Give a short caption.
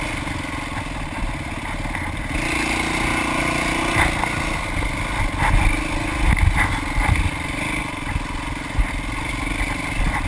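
Dirt bike engine running hard along a bumpy trail, its pitch rising and falling as the rider works the throttle and gears, with frequent knocks and clatter from the bike over rough ground.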